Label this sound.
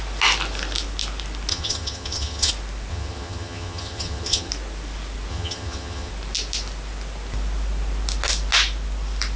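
plastic bag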